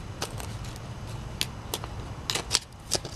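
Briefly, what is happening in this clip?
Gloved hands scooping and scraping loose soil and wood-chip mulch in a planting hole.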